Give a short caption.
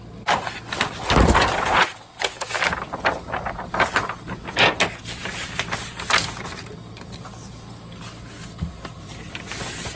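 Sheets of stiff white card being handled, slid and laid down on a table by hand: a run of rustles, scrapes and taps.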